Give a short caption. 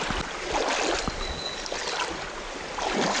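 Bare feet wading through a shallow, stony river.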